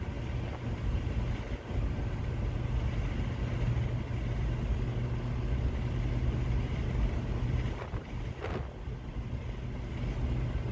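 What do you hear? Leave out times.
Volkswagen Eurovan cruising at highway speed, heard from inside the cabin: a steady low drone of engine and road noise with a constant hum running under it.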